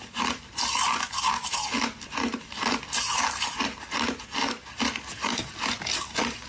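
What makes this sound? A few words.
ice chewing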